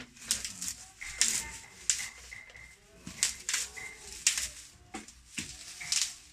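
Dry broom straw rustling and swishing as a loose bundle is shaken and handled, in about a dozen short, sharp strokes at an uneven pace.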